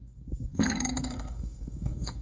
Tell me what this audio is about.
Sound effects > Objects / House appliances
A knife twang.